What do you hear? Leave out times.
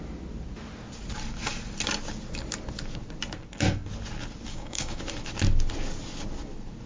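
LEGO 1×4 plates being handled and pressed together: a continual light rustle and scrape of small plastic pieces, broken by sharp clicks as plates snap on.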